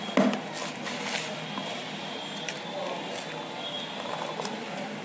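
Hands handling a shrink-wrapped smartphone box, picking at the plastic film. A sharp knock comes about half a second in, followed by faint scratching and small clicks.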